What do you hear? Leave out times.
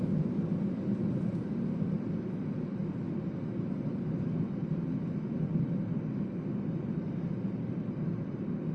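Car engine and road noise heard from inside the cabin.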